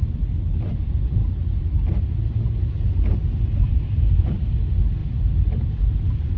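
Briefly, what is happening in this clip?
Steady low rumble of a car driving on a rain-soaked freeway, heard inside the cabin: tyres on wet pavement and the engine.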